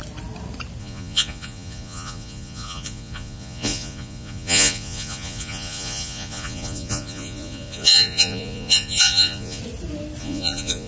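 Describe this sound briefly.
Chewing and crunching on food.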